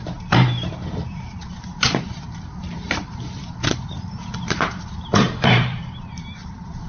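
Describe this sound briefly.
Tarot cards being handled and laid on a table.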